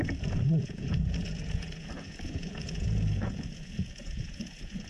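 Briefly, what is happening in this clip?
Underwater reef ambience heard on an underwater camera: a steady crackle of many tiny clicks, typical of snapping shrimp on a reef. Under it come irregular low rumbles and knocks.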